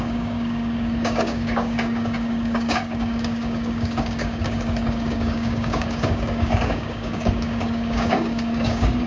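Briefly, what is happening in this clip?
Mack LR garbage truck's engine held at raised revs to run the Heil 5000 rear loader's packer, with clattering and knocks as bags are thrown into the hopper and compacted.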